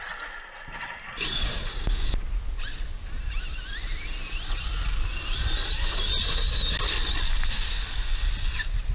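Traxxas X-Maxx 8S RC truck's brushless motor and drivetrain whining, the pitch rising and falling with the throttle and loudest a little after halfway. Wind rumbles on the microphone throughout, and there is a sharp knock about one and a half seconds in.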